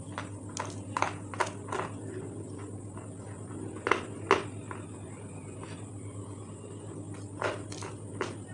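Close-up eating sounds: scattered crisp crunches and mouth clicks as a white, crumbly lollipop snack is bitten and chewed, the loudest a pair about four seconds in. A steady low hum and a faint high whine run underneath.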